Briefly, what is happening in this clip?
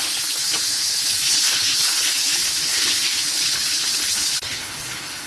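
Veal steaks sizzling as they sear in hot oil in a frying pan.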